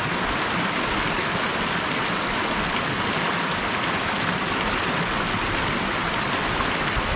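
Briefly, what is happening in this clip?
Small mountain headwater stream running over rocks and a little cascade into a pool: a steady rush of water.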